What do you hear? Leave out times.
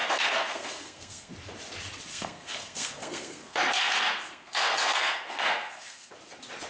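A hammer knocking laminate planks together to seat their tongue-and-groove joints: about ten sharp, irregular blows, each ringing out briefly in the bare room.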